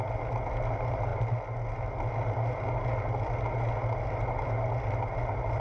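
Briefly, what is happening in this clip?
Steady wind and road rumble from a bicycle riding on wet pavement, picked up by a handlebar-mounted GoPro Hero 4.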